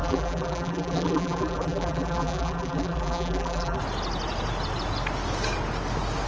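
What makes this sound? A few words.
stone knocking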